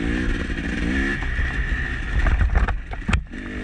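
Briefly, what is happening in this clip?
Dirt bike engine running and revving up and down as it is ridden.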